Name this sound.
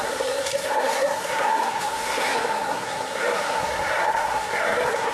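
hound pack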